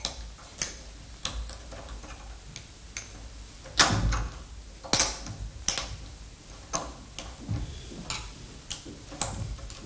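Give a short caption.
Light metallic clicks and taps of steel rings and parts being fitted onto the pull lock of a Walterscheid free-wheel coupling held in a vise. The clicks come irregularly, a dozen or more.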